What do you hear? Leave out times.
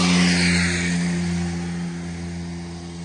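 A passing engine.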